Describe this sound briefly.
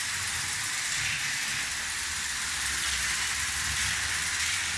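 Lego 12-volt train running steadily on plastic track: the electric motor whirring and the wheels rolling, with a few faint clicks along the way.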